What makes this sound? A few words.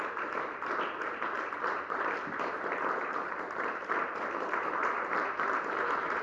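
applause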